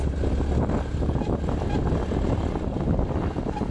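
Motorcycle engine running steadily on a dirt track, with wind rumbling on the microphone.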